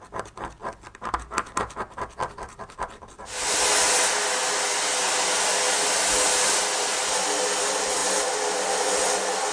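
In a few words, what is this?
sandblaster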